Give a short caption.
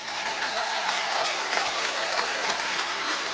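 Crowd applauding and cheering, with voices shouting over the clapping.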